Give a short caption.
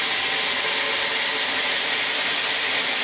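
Band sawmill running steadily, its blade sawing through trembesi (rain tree) wood.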